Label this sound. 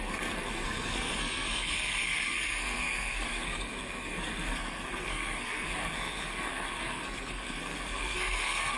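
go-kart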